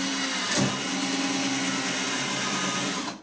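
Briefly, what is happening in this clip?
Power drill boring a fastener hole through a multiwall polycarbonate sheet.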